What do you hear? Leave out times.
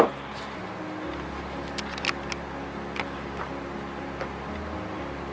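A marker pen rubbed around a 3/4-inch PVC pipe to mark a cut line.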